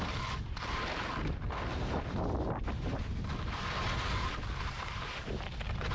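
Wind buffeting a GoPro's microphone as a skier runs fast downhill, a steady low rumble, with the hiss and scrape of skis on wind-packed snow rising and falling over it.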